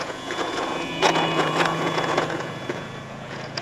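RC model biplane's engine running on the takeoff roll, a steady buzzing note that steps up in pitch and grows louder about a second in as the throttle opens.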